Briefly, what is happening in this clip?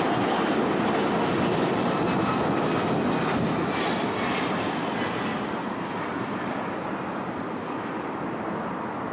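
Jet engine noise from a Boeing 767-300 airliner on final approach and landing.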